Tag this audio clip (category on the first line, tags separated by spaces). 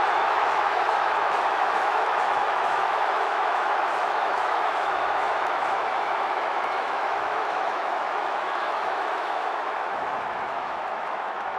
Soundscapes > Other
Football Goal